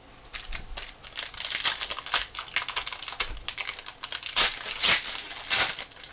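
Foil wrapper of a Panini Prizm basketball card pack being torn open and crinkled by hand. A dense run of crackling starts about half a second in, with the loudest crinkles near the end.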